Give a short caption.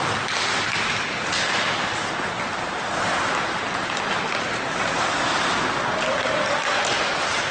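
Ice hockey play on the rink: skates scraping the ice under a steady hiss, broken by scattered sharp clacks and thuds of sticks, puck and boards.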